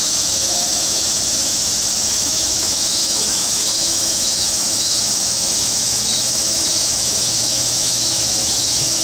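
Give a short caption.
Summer cicada chorus: a steady, high-pitched insect drone that does not let up.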